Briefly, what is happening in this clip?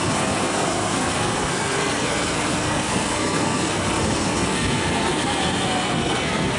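Go-kart engine running hard over a loud, steady rush of noise.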